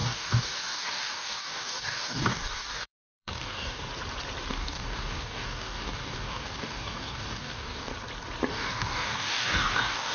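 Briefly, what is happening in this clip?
Chicken curry sizzling in hot oil and masala in a pan, stirred with a wooden spatula.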